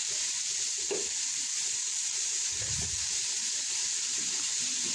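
Chicken, onion, capsicum and tomato sizzling in a non-stick pan while being stirred with a wooden spatula: a steady frying hiss.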